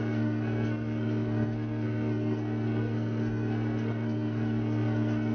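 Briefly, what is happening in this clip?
Heavy harvest vehicle's engine running at a constant speed, heard as a steady drone from inside its cab while it travels down the road, with a thin whine above it.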